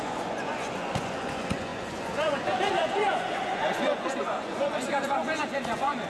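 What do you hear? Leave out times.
Several voices calling and shouting over one another around a kickboxing bout.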